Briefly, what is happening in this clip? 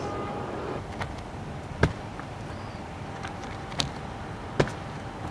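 Sharp impacts of a parkour runner's feet landing and pushing off on concrete walls and ground, four distinct hits.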